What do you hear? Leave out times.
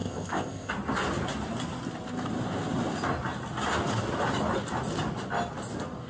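Excavator engine running under load while the machine tears into the building, with wood and metal debris cracking and crashing in many irregular impacts.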